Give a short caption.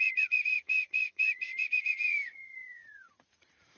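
A person whistling.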